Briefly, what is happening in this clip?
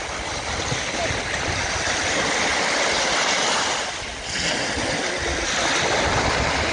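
Small sea waves breaking and washing up a sandy beach, the surf swelling and easing.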